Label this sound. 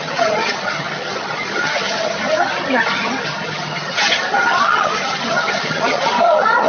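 human voices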